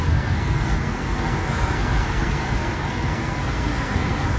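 Steady low rumble of road and engine noise inside a moving car's cabin, even throughout.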